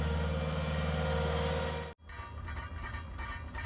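A heavy machine's engine running steadily. About two seconds in it cuts off abruptly and is replaced by rapid, irregular clattering and knocking from work on the site.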